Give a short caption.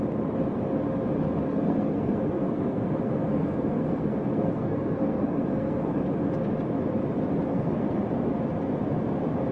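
Cabin noise inside an Airbus A320 climbing out after takeoff, heard from a window seat over the wing: the steady rush of its IAE V2500 turbofan engines and of the airflow past the fuselage, with a steady hum running through it.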